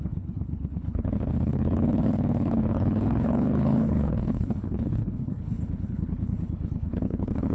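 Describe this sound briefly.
Triumph Scrambler 1200 XC's 1200 cc parallel-twin engine running at low speed with its raw exhaust note.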